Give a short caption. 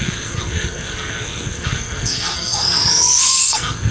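Juvenile barred owl giving two rising screeches, its begging call to its parent.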